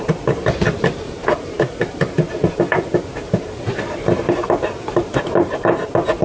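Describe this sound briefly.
Alcohol-soaked cotton swab scrubbed back and forth over a corroded circuit board, cleaning off the corrosion.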